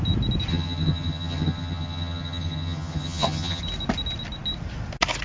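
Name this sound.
pinpointer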